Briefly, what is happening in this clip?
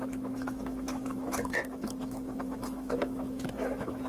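Close-miked eating sounds: fingers picking and scraping food off a plate, making scattered small clicks and soft scrapes, over a steady low hum.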